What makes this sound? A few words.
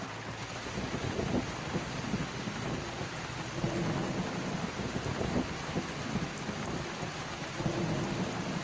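rain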